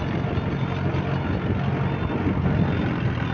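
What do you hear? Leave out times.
Mahindra Arjun 555 tractor's four-cylinder diesel engine running steadily while the tractor is driven along.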